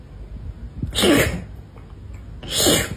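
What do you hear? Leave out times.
A cat making short, sharp, breathy bursts of sound, five in all.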